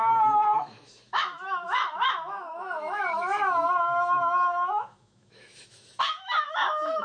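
Small dog howling in long, wavering notes: one howl ends about half a second in, a second runs for a few seconds, and after a short pause a third begins.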